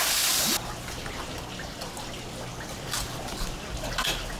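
Hose nozzle spraying water onto a swordfish, cutting off suddenly under a second in. Then it is much quieter, with a few faint clicks and one sharp click near the end.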